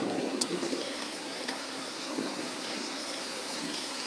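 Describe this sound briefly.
Rain falling steadily in a thunderstorm.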